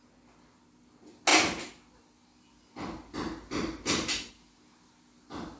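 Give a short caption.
Clicks and knocks of hands working on an embroidery machine.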